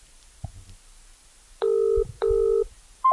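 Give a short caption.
Telephone ringback tone on an outgoing call waiting to be answered: a low double ring, two short tones in quick succession, after the tail of an earlier ring.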